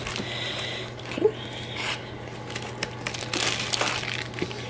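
Plastic packaging crinkling and cardboard rustling as a hand rummages in an open box and pulls out a plastic-wrapped attachment, with irregular small crackles and rustles.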